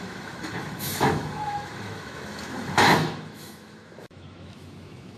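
Heavy dump truck nearby: its engine running low, with two short, loud hisses of its air brakes about two seconds apart, the second the louder.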